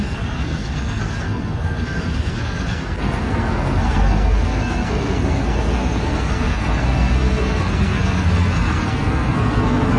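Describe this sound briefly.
Steady city road traffic noise, with buses and cars passing on a busy road.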